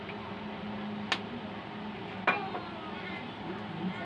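Cooking oil being poured into a non-stick frying pan on the stove over a steady hiss and low hum, with two sharp clicks, one about a second in and one just past the middle.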